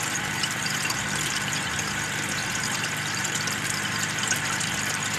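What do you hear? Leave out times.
Aquarium aeration: an air pump humming steadily while an air stone on its airline bubbles continuously in the tank, with faint ticks of bursting bubbles.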